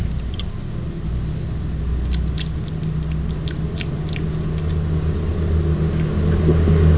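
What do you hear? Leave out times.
A cat chewing on a piece of fish.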